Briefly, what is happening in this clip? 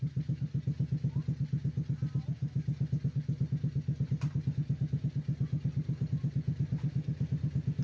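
Small offroad go-kart engine idling steadily with a fast, even pulse.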